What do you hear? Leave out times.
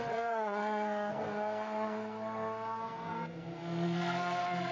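Hill-climb race car engines at full throttle, revving up and dropping in pitch at each gearshift, one car after another.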